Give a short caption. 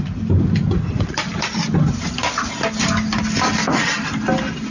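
Handling noise from a phone being carried and fumbled.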